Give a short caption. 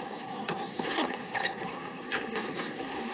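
A few sharp clicks and clinks of hand tools being handled as pliers and a wire brush are picked up, with faint bird calls in the background.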